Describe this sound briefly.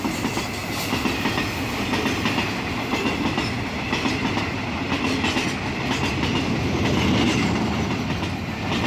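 Railway tank wagons of a freight train rolling past close by, their wheels clicking over the rail joints with a thin high squeal running through.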